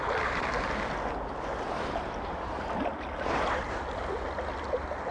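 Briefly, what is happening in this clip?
River water rushing and lapping close by, a steady wash broken by many small irregular splashes and gurgles.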